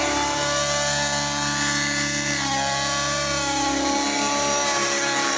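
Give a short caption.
Align T-Rex 700N nitro RC helicopter in flight, its two-stroke glow engine running at high speed.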